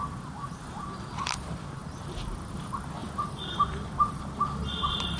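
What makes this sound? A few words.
bird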